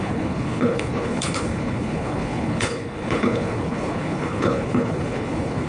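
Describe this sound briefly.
Sharp metallic clicks from a click-type torque wrench and socket tightening brake disc rotor bolts to 45 inch-pounds. There are about a dozen clicks, spaced unevenly, some in quick pairs. Each wrench click is the sign that a bolt has reached its set torque.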